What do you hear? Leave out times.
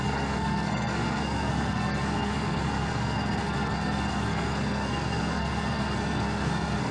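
International DT466E 7.6-litre inline-six turbo diesel running steadily at idle, with a steady whine riding over the engine note.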